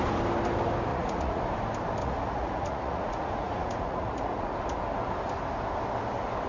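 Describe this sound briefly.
Road traffic: a steady wash of passing cars that begins abruptly.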